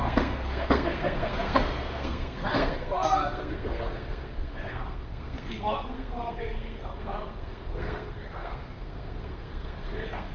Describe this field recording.
Walking through the market, Walking in a small alley, Traditional small market